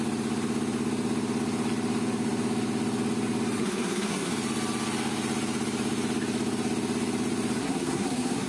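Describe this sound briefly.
Sawmill band saw running steadily with a constant machine hum while a pine log is fed through the blade.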